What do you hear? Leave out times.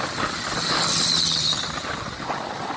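Motorcycle running steadily at road speed, its engine under a constant rush of wind and road noise on the handlebar-mounted microphone.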